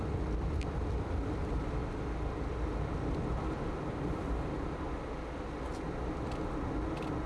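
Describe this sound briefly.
A car driving along a town street: steady engine and road noise, with a few faint ticks.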